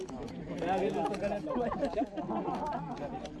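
Several people talking over one another, with a laugh near the end.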